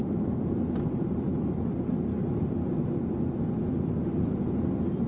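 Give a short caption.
Steady cabin noise inside a Boeing 737-800 climbing after takeoff: its CFM56-7B turbofan engines at climb power mixed with air rushing past the fuselage, a constant low rumble that does not change.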